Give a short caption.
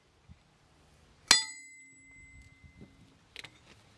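Hand hammer striking the steel lower end of a removed Jeep Grand Cherokee WK front strut, trying to drive out a stuck bolt without heat. About six sharp metal-on-metal blows at uneven intervals, several leaving a short ringing tone.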